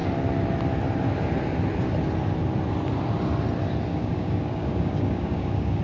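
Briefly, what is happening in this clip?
GCS Model 3 outdoor warning siren winding down after its steady alert: its chord of tones slides slowly lower and fades as the rotor coasts down. A steady low rumble runs underneath.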